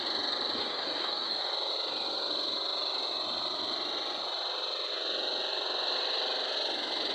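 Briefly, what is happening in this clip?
Steady city street noise with a continuous high-pitched whirr and no clear single event.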